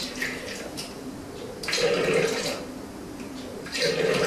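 Milk poured from a carton into a Thermomix's stainless-steel mixing bowl: a faint steady pouring and splashing, a little louder about two seconds in and again near the end.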